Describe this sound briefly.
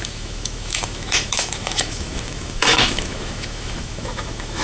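Hands handling the plastic parts of an mSATA drive enclosure: scattered small clicks and rustles.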